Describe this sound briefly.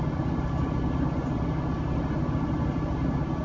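Semi-truck's diesel engine idling steadily, an even low hum heard inside the cab.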